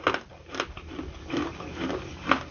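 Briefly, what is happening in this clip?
Close-up chewing of crunchy baked edible clay.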